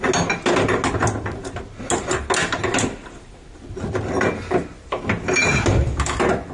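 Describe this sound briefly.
Scattered clicks, knocks and scraping of hand tools on brass fittings as shut-off valves are fitted to the boiler's pipe connections.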